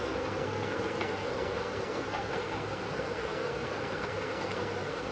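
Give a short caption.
Steady low mechanical hum of a running motor, with a few faint small clicks of paper being handled.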